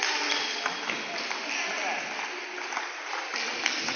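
Table tennis balls clicking off rackets and tables, an irregular run of sharp ticks from rallies on more than one table at once.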